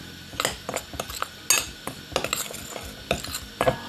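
Metal spoon stirring a dry mix in a glass mixing bowl: irregular clinks and scrapes of the spoon against the glass, with a few sharper knocks scattered through.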